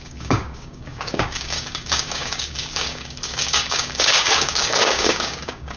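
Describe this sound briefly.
Cellophane wrappers of trading-card packs crinkling as the packs are handled.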